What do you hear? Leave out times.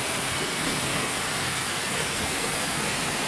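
Heavy rain falling steadily, an even dense hiss with no breaks.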